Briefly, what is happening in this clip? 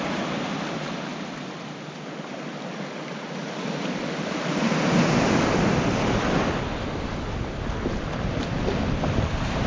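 Ocean surf.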